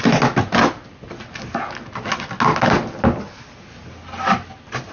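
Steak knife slicing through packing tape on a cardboard box, then the cardboard flaps being pulled open: irregular crackling, scraping and rustling, loudest near the start and again around three seconds in.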